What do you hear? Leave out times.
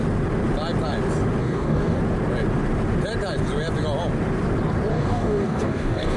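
Steady road and engine noise inside a moving car's cabin, with voices talking over it.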